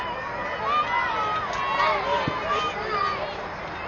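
Several overlapping raised voices of players and spectators calling out across a youth baseball field, with no single clear speaker.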